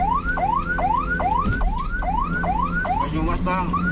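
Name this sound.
siren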